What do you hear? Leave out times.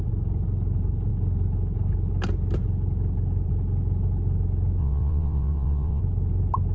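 Car engine idling, heard from inside the cabin as a steady low hum.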